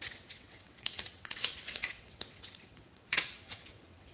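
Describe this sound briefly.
Small plastic toy containers handled and opened by hand.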